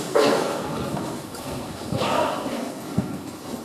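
A few footsteps and knocks on a hard church floor as clergy shift position, with short murmured voices about a third of a second in and again about two seconds in.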